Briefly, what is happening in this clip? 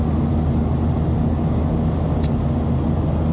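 Steady cabin drone of a Boeing 737-700 in flight, heard from a window seat over the wing: the hum of its CFM56-7B turbofans mixed with airflow noise, deep and even.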